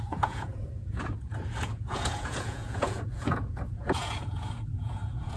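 Horizontal window blind slats clattering and rattling as the blind is handled, in a run of irregular clicks and scrapes, over a steady low hum.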